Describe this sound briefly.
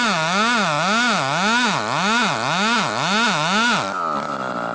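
Chainsaw ripping lengthwise along a Bornean ironwood (ulin) log. The engine runs at high revs under load.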